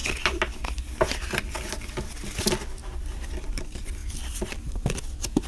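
Oracle cards being handled and shuffled in the hands: a run of soft, irregular clicks and light rustles of card stock.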